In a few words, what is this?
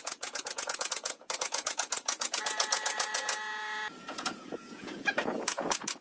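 nail gun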